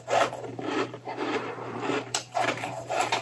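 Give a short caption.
Powdery, packed ice being chewed.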